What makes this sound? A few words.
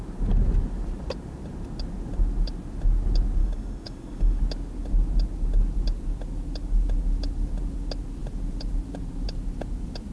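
turn signal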